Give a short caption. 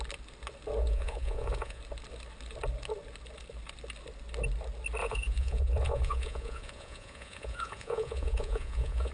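Muffled underwater water movement and handling noise from a speargun-mounted camera in its waterproof housing.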